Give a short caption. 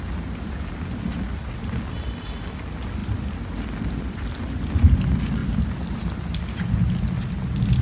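Light rain falling steadily on leaves, roofs and a wet path, an even patter. Low thumps and rumbling run beneath it.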